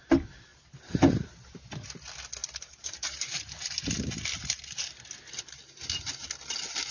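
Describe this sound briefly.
Handling noise of hard plastic parts.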